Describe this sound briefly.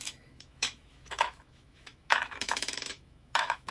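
Plastic clicks, knocks and clatter from a Matchbox Action Drivers transforming excavator toy being handled: its storage compartment is worked, and a small toy vehicle is taken out and set down.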